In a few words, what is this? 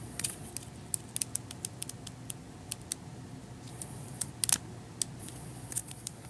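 paper pages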